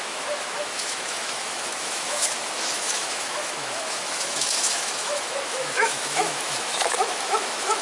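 Paraglider risers and lines being dragged and pulled through dense shrubs: leaves rustling and twigs crackling and snapping, over a steady rushing background. A few short calls come in the background about three and a half to six and a half seconds in.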